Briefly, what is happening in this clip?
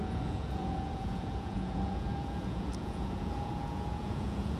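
Shin-Keisei 8900 series electric train's Mitsubishi GTO VVVF inverter drive and traction motors, heard from inside the passenger car: a whine that climbs slowly and steadily in pitch as the train gathers speed, over the rumble of wheels on rail.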